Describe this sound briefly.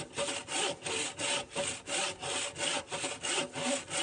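A 36-inch bow saw cutting through a dry, very hard ironwood log, with steady, even back-and-forth rasping strokes of the blade in the wood.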